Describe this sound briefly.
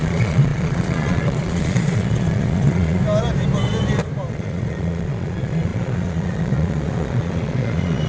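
Roadside street noise: a steady low rumble of passing traffic with indistinct voices mixed in.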